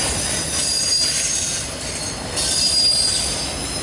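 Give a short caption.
Freight train of autorack cars rolling past on a curve: the wheel flanges squeal against the rail in several high-pitched tones that come and go and shift in pitch, over a steady rumble of the wheels on the track.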